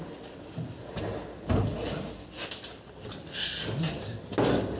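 Two sharp knocks about three seconds apart, the second the loudest, with a short hiss between them, against faint workshop noise.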